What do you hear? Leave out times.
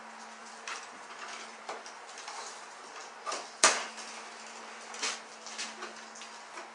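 Irregular sharp clicks and snaps of pliers working electrical wire at an overhead junction box, a few of them much louder than the rest. A faint steady low hum runs underneath.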